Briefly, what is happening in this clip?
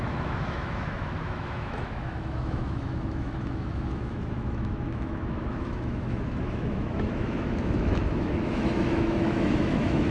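Diesel tractor-trailers driving past on a highway.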